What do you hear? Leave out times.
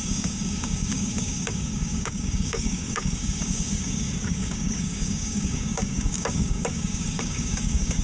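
Hammer blows chipping apart a hot plaster investment mould around a fresh metal casting.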